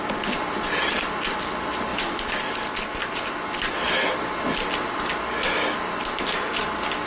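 Fingertips dabbing and smearing wet paint on a canvas: faint, irregular soft taps and short rustly smears, a few a second, over a faint steady hum.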